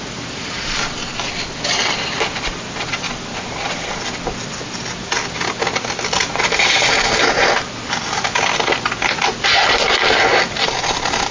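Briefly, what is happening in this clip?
Scissors cutting through a sheet of paper, with sharp clicks of the blades and stretches of paper scraping and rustling.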